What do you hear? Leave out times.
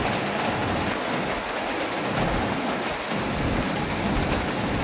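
Heavy tropical-storm rain pouring steadily, with gusty wind buffeting the microphone in uneven low rumbles.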